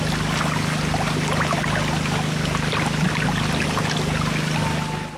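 Dozens of catfish thrashing and splashing in shallow muddy water, many small quick splashes, over a steady low motor hum. It fades out near the end.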